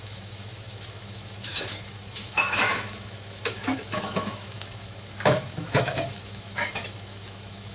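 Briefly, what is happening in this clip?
Paneer tikka cubes frying in butter in a hot nonstick pan: a steady low sizzle broken by irregular sharp crackles and pops.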